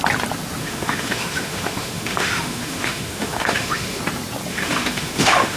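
A cat digging and pawing at a soft blanket: irregular scratchy rustles of claws and paws on fabric, louder once just after the start and again near the end.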